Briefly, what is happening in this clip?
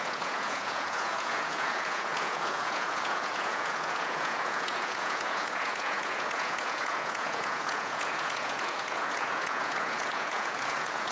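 An audience applauding: dense, steady clapping that breaks out suddenly.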